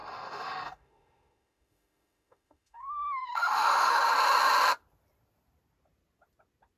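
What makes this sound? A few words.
rooster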